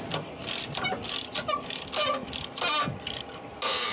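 Ratchet wrench with a 15/16-inch socket tightening the locking bolt of a hitch-mount rack into the receiver: short runs of ratchet clicks on each stroke, with a longer, louder run near the end as the bolt is snugged up.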